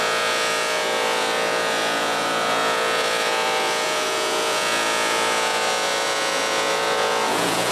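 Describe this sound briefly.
Bench buffer running steadily with a steel axe head held against its spinning cloth buffing wheel, a steady multi-toned motor whine, while the pitted head is being polished.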